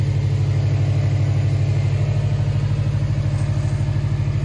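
2019 Subaru WRX STI's turbocharged flat-four boxer engine idling steadily and loud, with an even low pulsing, through its aftermarket Invidia exhaust.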